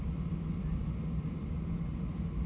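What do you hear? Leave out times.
Airbus A320 cabin noise while taxiing.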